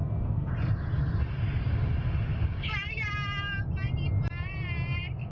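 Steady low rumble of car cabin noise, with high-pitched excited voices over it from about two and a half seconds in.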